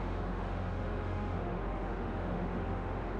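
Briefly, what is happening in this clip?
Bobcat skid-steer loader's engine running steadily while the loader drives and turns, heard from the operator's seat.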